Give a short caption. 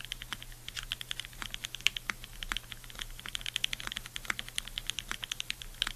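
Keycult No. 2/65 custom 65% mechanical keyboard with lubed and filmed H1 switches, Durock stabilizers and GMK keycaps, typed on steadily.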